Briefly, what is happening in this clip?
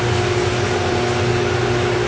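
Steady hum of indoor shooting-range ventilation with a faint steady tone.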